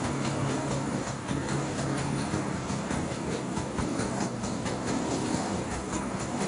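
Vintage snowmobile's two-stroke engine idling steadily.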